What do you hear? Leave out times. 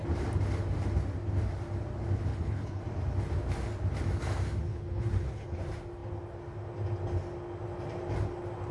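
Miami Metrorail Budd rapid transit train running on its rails: a steady, loud rumble with wheel clatter.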